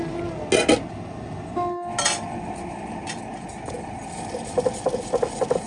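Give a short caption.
Metal cookware clinking and scraping.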